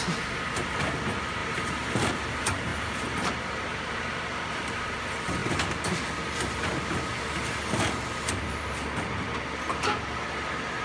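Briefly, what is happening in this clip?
Automatic paper-cup placing and cake-batter depositing machine running: a steady motor hum with a thin high whine, broken by frequent clicks and clacks of its air-driven placing and depositing heads and the metal trays.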